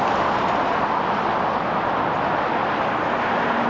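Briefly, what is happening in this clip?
Union Pacific rotary snow plow at work, a steady rushing roar as its rotating blade blows snow.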